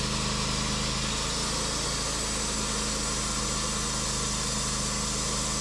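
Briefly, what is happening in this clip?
Bandsaw sawmill's gas engine running steadily under load as the blade cuts along a red oak log.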